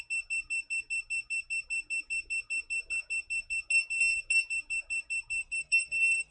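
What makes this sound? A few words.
CO alarm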